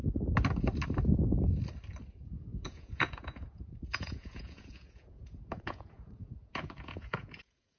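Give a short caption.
Repeated sharp knocks and clatters of rocks being shifted and struck against each other by hand.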